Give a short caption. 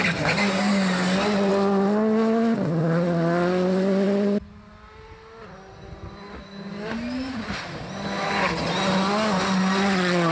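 Rally cars accelerating hard along a gravel stage, one pass after another. The engines rev up through the gears, and the pitch drops sharply at each upshift. There are three separate passes.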